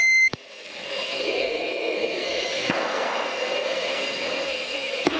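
A steady high-pitched beep tone cuts off under half a second in. It is followed by the steady rush of jet fighter cockpit noise, engine and airflow, which builds over the next second or two and then holds.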